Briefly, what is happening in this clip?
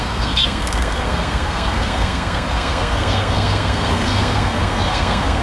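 Airbus A320-214's CFM56 jet engines idling as it taxis, a low steady rumble, with frequent short high chirps of small birds over it.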